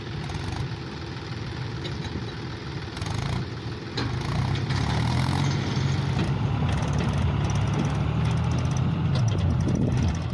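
Tractor diesel engines working hard under heavy load, getting louder and higher in revs about four seconds in, as a Mahindra 265 Power+ and a second tractor drag a fully loaded trolley through soft sand.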